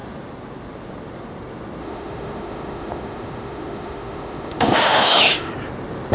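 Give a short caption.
Rowenta steam iron pressing a quilt seam.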